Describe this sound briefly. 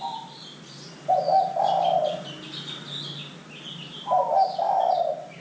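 Spotted dove (derkuku) cooing.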